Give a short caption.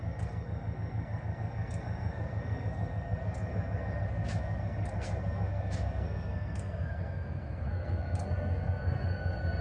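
NYSW 3618 diesel-electric locomotive running light past at close range: a steady pulsing engine throb that grows louder as it nears.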